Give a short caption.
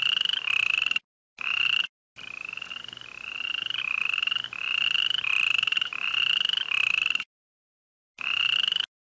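Frog or toad calling.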